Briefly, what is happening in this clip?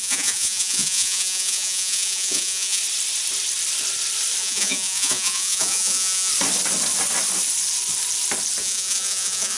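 Butter and hash browns of grated potato and onion sizzling steadily in a hot non-stick frying pan, with frequent taps and scrapes of a spatula against the pan as the patties are turned and pressed.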